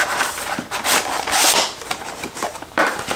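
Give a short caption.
Cardboard box and paper inserts being handled: irregular rustling, scraping and light taps.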